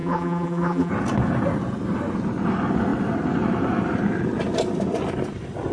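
Cutting torch flame hissing steadily while it heats the seized, broken rear shock bolt toward cherry red before it is cut out. A few sharp knocks come about a second in and again around four and a half seconds in.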